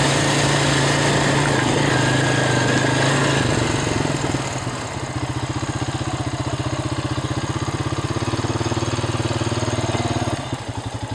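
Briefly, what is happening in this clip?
Four-wheeler ATV engine running under way.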